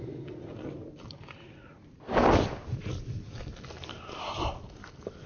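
Crunching on dry leaves, with one loud, short rush of noise about two and a half seconds in.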